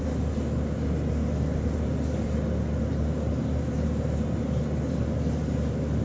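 Steady low hum with a hiss over it, from room machinery running without change.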